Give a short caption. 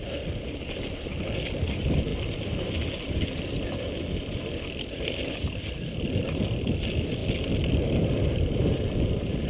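Mountain bike riding fast down a dirt forest trail.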